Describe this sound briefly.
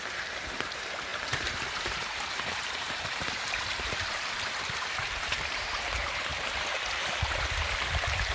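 Steady hiss of rain and running water.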